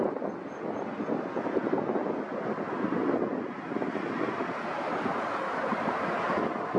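Jet engine noise of a Boeing 777 passing low on final approach to land, a steady rushing noise, mixed with wind buffeting the microphone.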